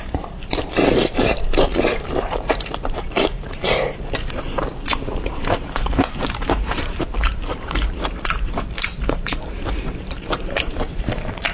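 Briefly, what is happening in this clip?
Close-miked mouth eating sounds: biting, sucking and wet chewing of shell-on seafood in spicy sauce, full of small crunches and smacks.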